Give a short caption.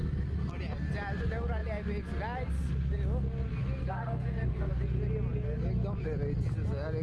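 Motor scooter being ridden, its engine and a steady low wind rumble on the microphone running throughout, with people's voices over it almost all the way through.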